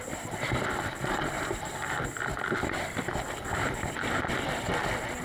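Irregular clicks, taps and knocks of hands handling gear on a fishing boat's deck, over a steady low hum of the boat.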